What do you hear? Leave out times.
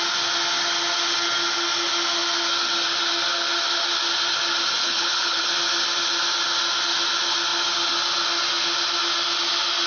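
Double-head CNC router carving wooden door panels: its spindles run with a steady whine over the hiss of the bits cutting the wood.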